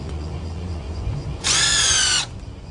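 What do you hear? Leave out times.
Green Bosch cordless drill/driver drilling into pine boards in four short runs, each ending with a falling whine as the motor spins down.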